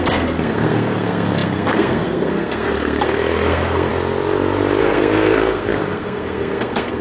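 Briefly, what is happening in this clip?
A motor engine running steadily.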